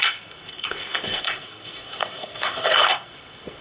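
Handling of a rigid cardboard tarot deck box and its cards: a sharp tap near the start, then several short rubbing, scraping swishes as the deck is taken out of the box.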